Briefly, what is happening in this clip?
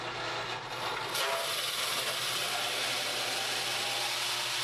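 1960s Craftsman drill press running at its slowest speed, about 550 RPM, with a steady motor hum.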